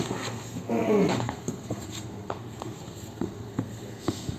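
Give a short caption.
A shopping bag rustling and crinkling as a kitten moves and plays inside it, in uneven bursts.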